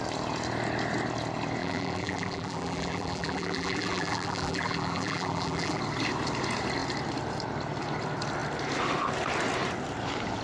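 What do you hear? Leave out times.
Water trickling and pouring from a plastic bucket into a portable water pump's priming port, filling the pump casing before it is started.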